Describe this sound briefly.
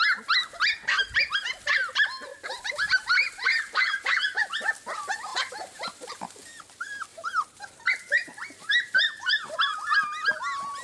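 Four-week-old English cream golden retriever puppies barking together: a steady stream of short, high-pitched calls from several puppies at once, overlapping throughout.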